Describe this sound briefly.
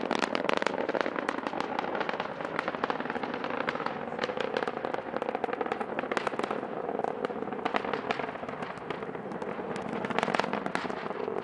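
Falcon 9 rocket's nine Merlin 1D first-stage engines during ascent, heard from a few miles away: a continuous, dense crackling rumble that keeps on through the whole stretch.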